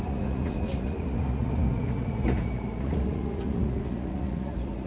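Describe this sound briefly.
Solaris Urbino 12 CNG city bus heard from inside the passenger cabin while driving: a steady low rumble of the compressed-natural-gas engine and drivetrain, with whining tones that slowly rise and fall in pitch as the bus changes speed.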